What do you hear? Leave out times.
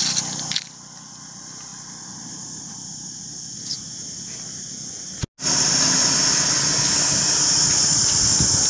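Insects trilling steadily in a high-pitched chorus.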